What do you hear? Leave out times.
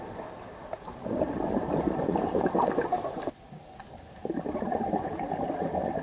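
A scuba diver's exhaled bubbles from the regulator, heard underwater through a camera housing.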